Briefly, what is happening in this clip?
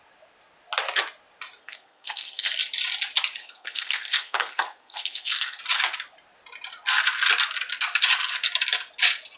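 Crafting supplies being handled on a tabletop: two spells of scratchy rustling.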